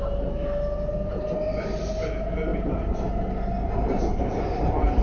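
BTS Skytrain electric train heard from inside the carriage as it runs on the elevated track and pulls into a station. There is a steady wheel-and-track rumble and one electric whine that climbs slowly in pitch.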